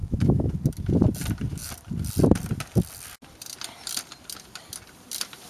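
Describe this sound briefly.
A trials bike hopping across boulders.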